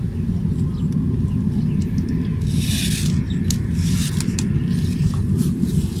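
Hands rustling through grass and plastic netting beside a pipe fish trap, with a short burst of rustling about two seconds in and a few light clicks, over a steady low rumble.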